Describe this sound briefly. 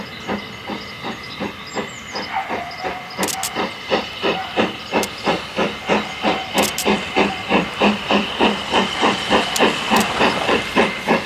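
Steam locomotive working a train towards the listener.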